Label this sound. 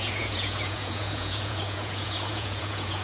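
birds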